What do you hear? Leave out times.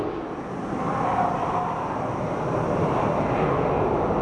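Military jet aircraft noise.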